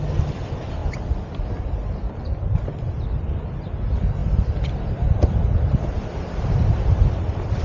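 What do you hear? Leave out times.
Wind buffeting the camera's microphone in uneven low gusts, over a fainter steady outdoor hiss.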